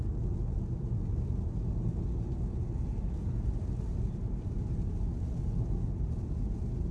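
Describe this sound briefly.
Steady low rumble of tyre and engine noise heard inside a car's cabin at motorway speed.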